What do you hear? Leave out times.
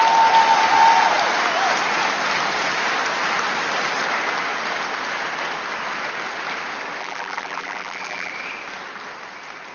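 Audience applauding as the brass band's piece ends.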